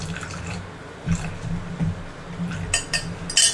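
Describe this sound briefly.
Spatulas stirring and scraping cold process soap batter in plastic bowls while a scent and clay mixture is poured from a measuring jug into one of them, with a few light knocks of utensils against the containers.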